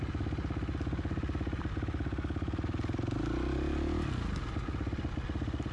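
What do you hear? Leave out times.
KTM 350 XC-F dirt bike's four-stroke single-cylinder engine running loud and close.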